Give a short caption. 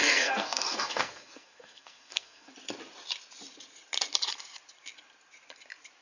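Small clicks and rustles of stiff paper and a plastic bottle cap being handled as a cardboard boat is pushed into slits in the cap.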